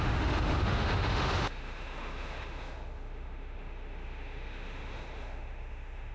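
Wind noise on the microphone, cutting off sharply about one and a half seconds in. A quieter, steady low rumble of vehicles driving slowly through falling snow follows.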